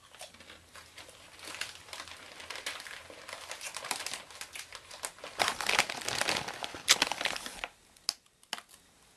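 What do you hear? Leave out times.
Crinkly plastic chip bag being handled, opened and rummaged.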